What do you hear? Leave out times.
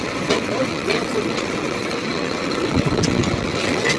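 A vehicle engine idling steadily under indistinct voices, with a few light clicks.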